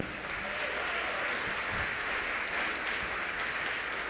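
Audience applauding steadily, with one sharp click just after the start.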